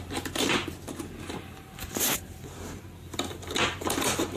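Key turning in the lock cylinder of a Yale Linus smart lock to lock it by hand: separate mechanical clicks and snaps from the cylinder and bolt, the sharpest about two seconds in, then a quick run of lighter clicks near the end.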